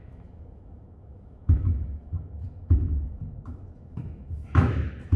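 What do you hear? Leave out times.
Hammer blows against the ceiling of a refrigerated trailer as a plastic air chute is fastened up. There are four irregularly spaced thuds.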